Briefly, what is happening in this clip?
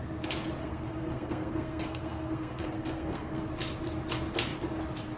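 Fingertips rubbing and pressing a decor transfer's plastic backing sheet, giving irregular crackling clicks as the transfer is burnished down. A steady hum runs underneath.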